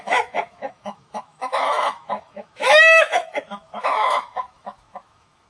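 A chicken clucking: a run of short clucks broken by several louder squawks, the loudest a pitched, arching squawk about three seconds in. It stops a little after five seconds.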